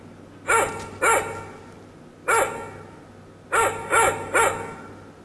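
A dog barking: about seven sharp barks in short clusters, one or two at a time and then three in quick succession just past the middle.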